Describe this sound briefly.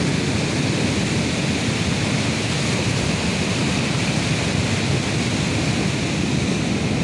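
Steady rushing of a river in flood, its muddy water running fast.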